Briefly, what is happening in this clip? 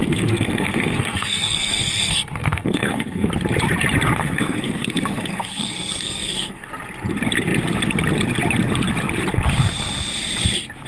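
Scuba diver breathing through a regulator, heard muffled through an underwater camera housing: a short hiss on each inhale.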